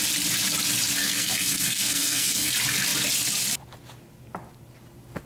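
Kitchen faucet running into a stainless steel sink as beef short ribs are rinsed by hand under the stream to wash off blood and bone fragments, water splashing off the meat and hands. The water sound cuts off suddenly about three seconds in.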